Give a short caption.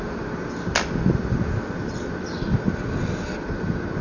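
Corded electric hair clipper buzzing steadily as it cuts hair.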